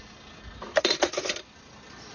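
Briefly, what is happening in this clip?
Metal cookware handled and packed away: a stainless pan and its lid clinking.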